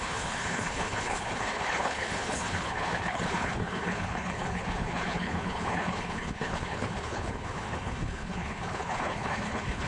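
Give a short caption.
Passenger train running at speed, its wheels clattering over the rail joints.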